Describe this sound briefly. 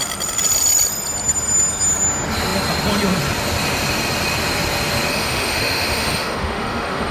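KiHa 40 series diesel railcar running slowly into the platform and drawing up, its engine rumbling under thin, high-pitched squeals from the running gear.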